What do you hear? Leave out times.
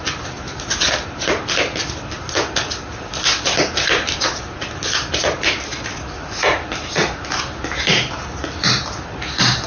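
A deck of cards shuffled by hand, overhand, as cards drop from one hand into the other: faint, irregular soft clicks and flicks.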